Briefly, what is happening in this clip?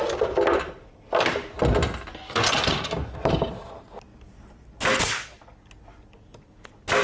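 Wooden jig being handled in the shop: a scraping slide of wood on wood.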